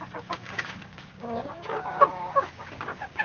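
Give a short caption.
Domestic hens clucking in short runs of calls.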